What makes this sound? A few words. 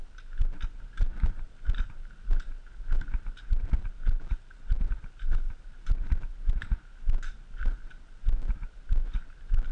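footsteps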